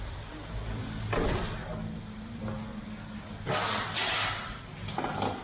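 Car window glass being wiped clean: several short swishes, the loudest a pair about four seconds in, over a steady low hum.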